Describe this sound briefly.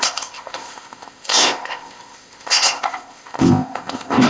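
Black metal wire-frame coffee pod drawer being handled: a long series of sharp metallic clicks, knocks and clinks, with longer scraping rattles when the tray slides in its frame.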